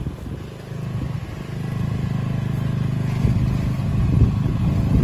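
Small Shturm power generator's engine running steadily, its hum growing louder toward the end.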